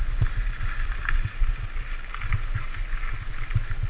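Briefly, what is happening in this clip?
Mountain bike riding over a dirt single track, heard from a camera mounted on the bike or rider: a steady low rumble with frequent thumps and rattles as the bike jolts over bumps and rocks.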